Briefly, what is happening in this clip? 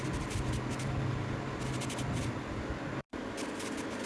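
Soft scattered taps and scratches over a steady hiss as pieces of telur gabus dough (tapioca and egg) are handled and dropped into cold oil in a pan. No sizzling, since the oil is still cold. The sound is broken by two very short gaps of silence.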